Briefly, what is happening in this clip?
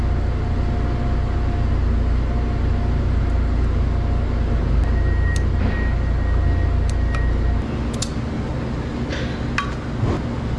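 A forklift running steadily. It gets louder.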